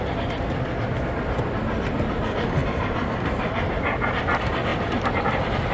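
Model trains running on the show layouts, wheels clicking over the rail joints, over a steady din in the hall.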